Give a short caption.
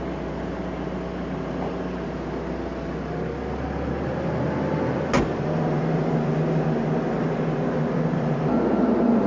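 Tractor engine running steadily.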